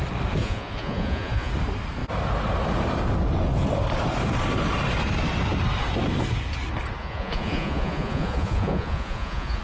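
Tyre rumble and wind buffeting on a moving action camera as a street trial bike rolls over rough concrete, with a few sharp knocks from the bike, the loudest near the end.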